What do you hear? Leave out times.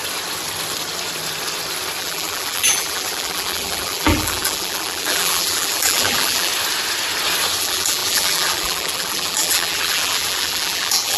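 A steel spoon clicking and scraping against a kadai as chicken pieces are stirred, in sharp separate strokes.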